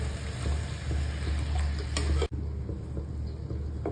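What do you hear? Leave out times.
Metal ladle stirring thin, freshly watered curry gravy in a metal kadai, with a soft sizzle from the pan.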